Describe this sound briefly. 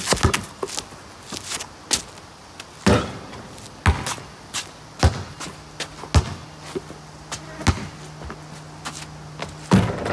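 Basketball being dribbled on pavement.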